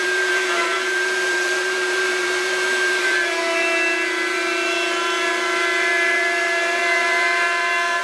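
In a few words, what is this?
CNC router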